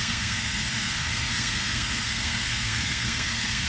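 Diced chicken breast and onion sizzling in a little oil in a frying pan: a steady, even hiss.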